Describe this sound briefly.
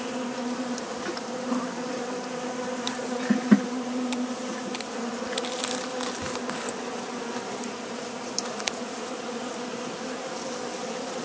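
Honeybees humming steadily in an open hive.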